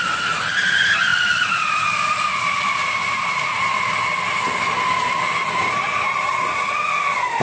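Ground fountain firework (anar) whistling as it sprays sparks, a siren-like tone over the hiss of the burning spray. The whistle climbs to its highest pitch about half a second in, holds steady, then slides down in pitch near the end as the fountain dies.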